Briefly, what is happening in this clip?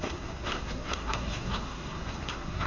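Close-up mouth sounds of a person chewing a mouthful of rice and paneer curry eaten by hand, with wet smacks and sharp clicks scattered irregularly throughout.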